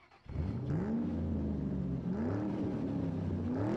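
Car engine revving, rising in pitch three times with short holds and drops between.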